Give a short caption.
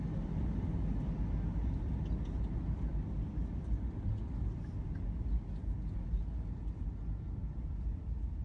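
Cabin noise of a Boeing 737 airliner rolling out on the runway just after touchdown, with its ground spoilers raised.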